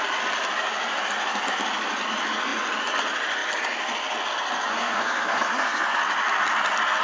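Model train running along the layout track: a steady whir of its small electric motor and wheels on the rails, with the pitch drifting slowly up and down and a few light clicks.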